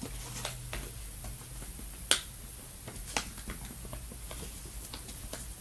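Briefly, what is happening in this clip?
Origami paper being folded and flattened by hand, giving scattered crisp clicks and crackles of the creasing paper.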